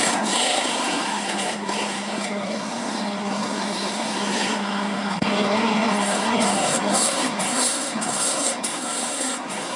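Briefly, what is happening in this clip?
Turning chisel cutting into a spinning wooden vase blank on a BURT wood lathe: a continuous rough scraping and shaving noise, broken by frequent short scratchy ticks.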